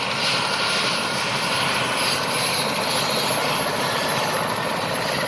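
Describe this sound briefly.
Mil Mi-17 helicopter running on the ground, its twin turboshaft engines whining with the main and tail rotors turning.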